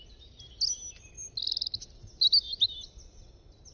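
Birdsong: a run of high chirps, whistles and rapid trills, loudest in the middle and fading away in the last second.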